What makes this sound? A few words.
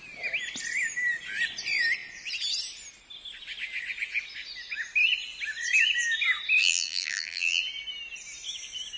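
sheep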